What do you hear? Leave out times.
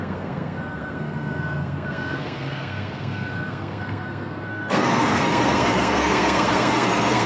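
A vehicle engine runs with a steady high-pitched beeping.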